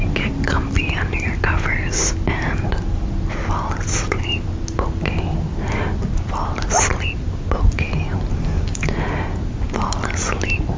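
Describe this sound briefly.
Long acrylic nails clicking and tapping against each other close to a microphone: many quiet, sharp, irregular clicks.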